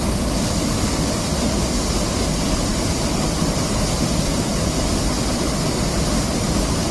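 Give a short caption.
Steady rushing of water falling and splashing beneath icicles: a small waterfall running under ice.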